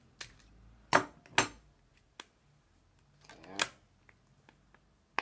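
Scissors cutting paper: a handful of sharp snips and clicks. The two loudest come about half a second apart around a second in, and another follows about three and a half seconds in.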